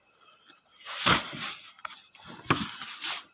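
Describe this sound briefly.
Paper rustling in three short bursts as book pages are handled.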